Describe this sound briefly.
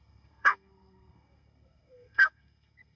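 Teetar (francolin) calling loudly.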